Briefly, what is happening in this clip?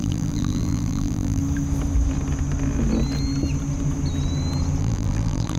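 A small boat motor running steadily with a low hum.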